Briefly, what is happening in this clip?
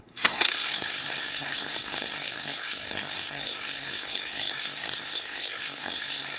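Bosch GDR 12V-105 12-volt cordless impact driver boring into a timber plank with a wood-boring bit. Its motor whines and its impact mechanism rattles steadily under load.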